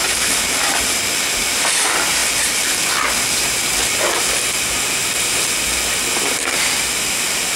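Steady hiss of an old home-video tape, with a few faint short scuffs of a baby crawling on a tile floor and a sharp little click late on.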